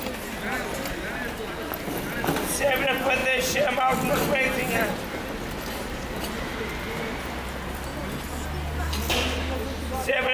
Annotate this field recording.
man with two wooden sticks moves arduously and slow along the street